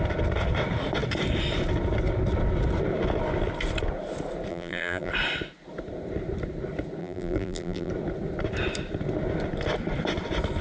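Wind buffeting the microphone, a loud uneven low rumble that drops away briefly in the middle, with a few sharp clicks from the spinning rod and reel being handled.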